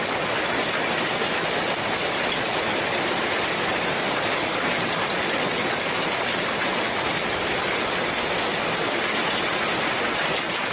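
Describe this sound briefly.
Heavy rain falling on a clay-tile roof, a dense steady hiss without a break.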